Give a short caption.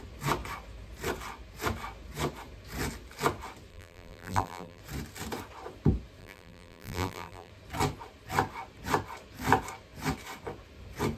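Kitchen knife shredding a head of white cabbage on a wooden cutting board.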